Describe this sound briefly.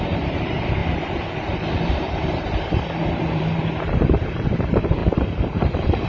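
Taxiing airliner's jet engines running, a steady hum with a hiss, mixed with wind buffeting the microphone.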